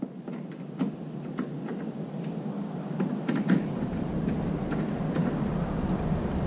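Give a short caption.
Scattered light clicks and taps of a screwdriver and hardware as the wicker bill is screwed onto the rear spoiler, over a low background hum.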